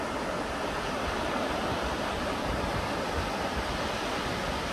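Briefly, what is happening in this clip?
Ocean surf rushing steadily on the shore, a continuous even roar with no single wave standing out, and a flickering low rumble underneath.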